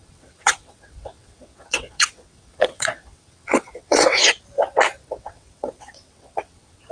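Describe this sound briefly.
Close-miked eating sounds of someone chewing spiced boiled eggs and rice by hand: wet chewing, lip smacks and sharp mouth clicks, coming irregularly.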